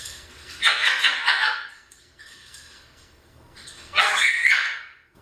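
Verde macaw, a Scarlet and Buffon's macaw cross, squawking loudly in two bursts, about a second in and again about four seconds in, each lasting about a second.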